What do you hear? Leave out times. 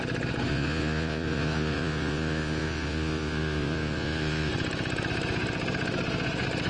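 Engine of a Quick Capung Metal mini hand tractor running steadily as it pulls a harrow through a flooded rice paddy.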